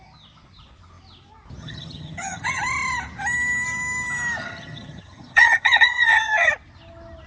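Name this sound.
rooster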